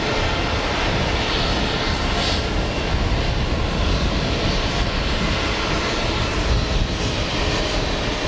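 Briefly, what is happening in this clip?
Airbus A320's twin IAE V2500 turbofan engines running at taxi power as the jet rolls along the runway: a steady jet rush with a faint whine.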